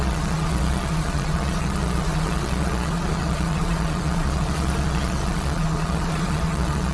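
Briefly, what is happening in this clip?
Passenger launch boat's engine running steadily under way, a constant low drone with a strong steady hum that does not change.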